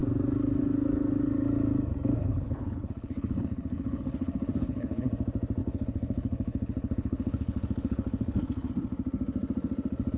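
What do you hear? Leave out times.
Dirt bike engine heard from on board while riding, running steadily and surging louder several times as the throttle is opened and eased off.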